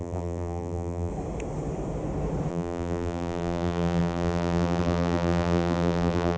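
WDM-3A diesel locomotive approaching with its engine running, a steady low drone that grows gradually louder as it nears.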